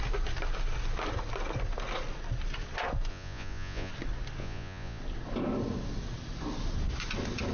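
Whole salted porgy sizzling on hot, oiled grill grates, a steady hiss broken by scattered sharp crackles and clicks.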